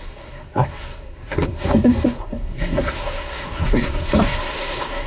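Irregular knocks and creaks of a small boat and its rod holders rocking on choppy water, with a wash of water noise about four seconds in.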